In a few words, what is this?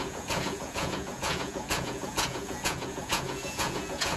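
diesel engine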